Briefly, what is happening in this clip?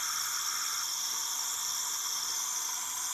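Saeco Aulika super-automatic coffee machine steaming and frothing milk for a cappuccino: a steady, loud hiss.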